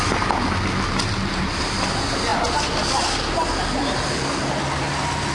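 Steady street traffic noise with faint voices mixed in.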